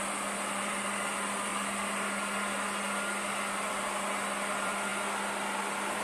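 JISIWEI i3 robot vacuum cleaner running as it drives across a hardwood floor: a steady, even whirring hum with a constant low tone underneath.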